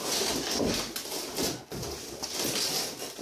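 Large cardboard box being handled: cardboard rustling and scraping with a few dull knocks.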